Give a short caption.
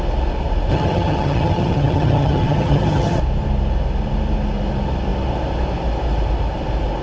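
Off-road Jeep engine running at low speed while crawling, its pitch rising and falling with the throttle over a steady low rumble.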